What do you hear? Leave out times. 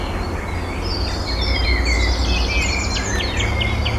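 Songbirds singing, several at once, with quick chirps, whistled notes and fast trills, over a steady low rumble.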